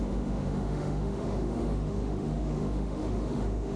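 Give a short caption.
Sailboat's auxiliary engine running at a steady speed as the boat motors along, a constant low drone, with water washing along the hull.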